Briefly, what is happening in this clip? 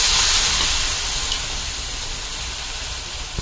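Boiled milk sizzling and hissing as it is spooned onto hot, roasting semolina in a frying pan; the sizzle slowly dies down.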